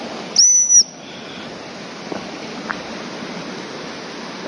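A single short blast on an Acme gundog whistle, a steady high note lasting under half a second, about half a second in, over the steady rush of a rocky stream.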